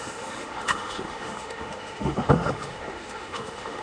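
Outdoor camcorder sound with steady background hiss, a sharp click about a second in, and a brief vocal sound from a boy a little past halfway.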